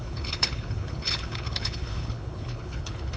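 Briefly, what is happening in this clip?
Paper web rustling, with scattered small clicks and crinkles, as it is pulled and threaded by hand over the metal rollers of a label rewind system, over a steady low hum.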